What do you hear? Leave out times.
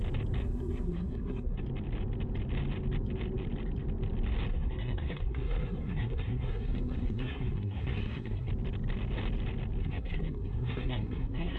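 Inside the cabin of a moving 2023 Suzuki Dezire with a manual gearbox, a steady low drone of road and engine noise is heard, with the engine itself barely audible. Frequent light rattling and clicking sounds over it: a phone camera rattling against the dashboard, and a rosary hung on the dash knocking on the dash cam.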